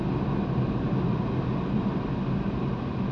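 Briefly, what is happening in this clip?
Car driving along a road, heard from inside the cabin.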